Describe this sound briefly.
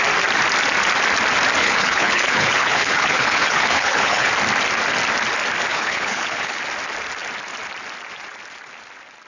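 Large audience applauding steadily.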